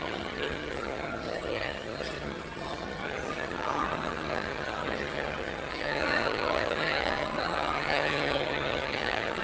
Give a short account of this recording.
sounds of a party crowd celebrating a birthday, heard on the backyard balcony. Interesting reflections and echos from voices and other sounds. (Sony PCM D50, OKM2)